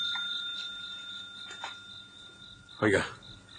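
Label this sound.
telephone bell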